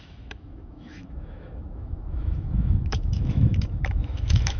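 Footsteps pushing through dry grass and brush, with twigs snapping and crackling, louder from about two and a half seconds in.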